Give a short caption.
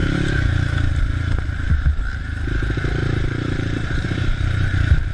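Race ATV engine revving up and down as it is ridden hard off-road, with constant rattling, knocking and scraping from the machine and the rough ground.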